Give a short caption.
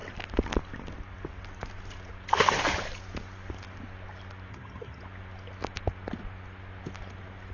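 Water sloshing and dripping as a fishing net is hauled by hand out of the river into a wooden boat.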